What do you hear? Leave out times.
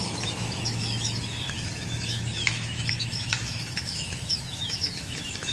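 Small birds chirping repeatedly in quick, short calls. Under them runs a steady low hum that shifts in pitch a few times.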